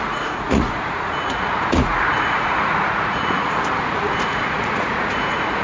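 Two car doors slamming shut, about a second and one and a half seconds in, after a short pitched squeal at the very start; then a steady rushing noise of a car running.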